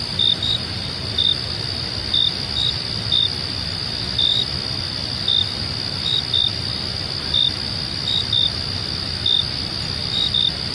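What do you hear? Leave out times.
Crickets chirping.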